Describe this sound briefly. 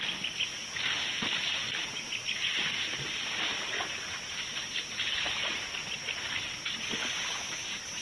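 African elephants wallowing in a muddy waterhole: irregular splashing and sloshing of mud and water, with short bursts throughout as they kick and roll.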